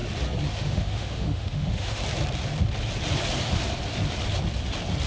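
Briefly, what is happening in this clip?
Heavy hurricane rain and gusting wind beating on a moving car, heard from inside the cabin, over a steady low rumble of the car on the wet road. The hiss of rain and wind swells and fades in waves.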